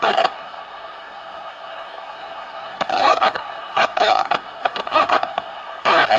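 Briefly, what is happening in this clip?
Tecsun receiver's speaker playing the long-wave signal from a SIM-card-and-coil transmitter: short bursts of distorted sound over a background of static hiss.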